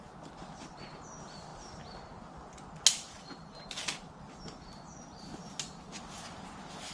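Conifer branches being worked by hand into a shelter. There is a single sharp snap about three seconds in, then softer snaps and rustles a second later and near the end. A small bird gives short high calls again and again in the background.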